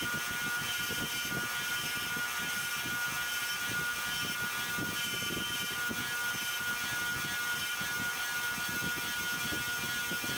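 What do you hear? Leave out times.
A few light clicks.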